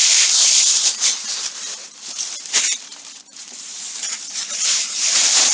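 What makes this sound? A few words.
rustling items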